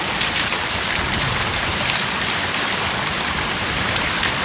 100台灣台北市中正區汀州路三段230巷23號 - 水聲潺潺 葉子颼颼 小鳥啾啾
水聲潺潺 葉子颼颼 小鳥啾啾